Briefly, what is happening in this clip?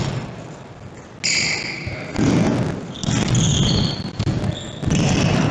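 Futsal being played in a reverberant sports hall.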